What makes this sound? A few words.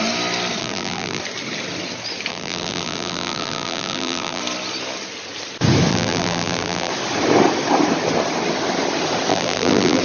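floodwater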